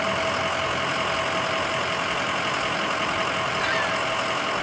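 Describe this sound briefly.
Parked Ford E-Series ambulance idling: a steady engine and blower hum with a constant whine over it.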